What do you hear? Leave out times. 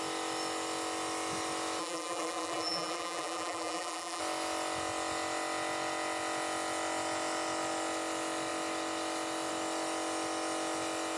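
Paint spray gun and its motor-driven air supply running steadily while spraying matte finish onto a wooden door: an even motor hum with the hiss of the spray.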